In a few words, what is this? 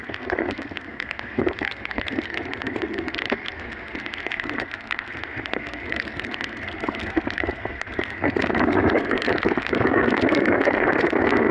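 rain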